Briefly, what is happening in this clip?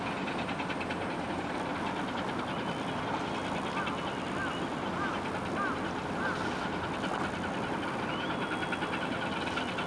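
Steady engine drone over water.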